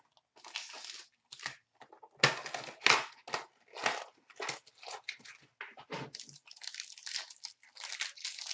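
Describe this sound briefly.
A 2013-14 Panini Playbook hockey card box being unwrapped: its plastic wrapper and foil card-pack wrappers torn open and crumpled, an irregular run of crinkling and crackling.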